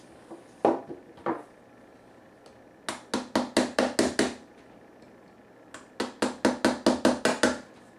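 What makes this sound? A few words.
hammer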